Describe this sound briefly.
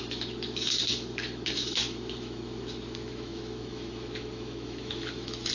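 Pembroke Welsh Corgi chewing and gnawing a dehydrated buffalo tripe strip: irregular clicks and crunches in bunches, with quieter stretches between, over a steady low hum.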